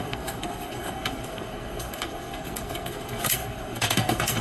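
Scattered light clicks and taps of a Commodore LCD's circuit boards and plastic case being handled as a board is lifted and shifted, with a sharper click about three and a half seconds in and a quick run of clicks soon after, over a faint steady hum.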